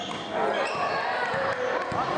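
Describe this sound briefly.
Basketball game in a gymnasium: a ball bouncing on the hardwood floor as it is dribbled, with players and spectators calling out over it, all echoing in the large hall.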